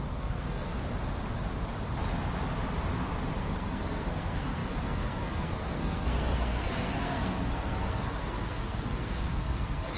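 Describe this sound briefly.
Outdoor city ambience: a steady low rumble of traffic with faint voices and a few sharp clicks.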